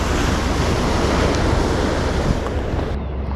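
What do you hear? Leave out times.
Surf washing against shore rocks, with wind rumbling on the microphone.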